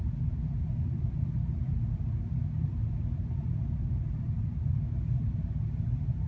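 A steady low background rumble with no clear events in it.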